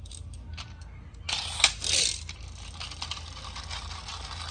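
Small plastic friction-powered toy tanker truck being pushed over a tile floor, its flywheel gears clicking, with a louder scrape and click about two seconds in, then a steady whir as it rolls off on its own.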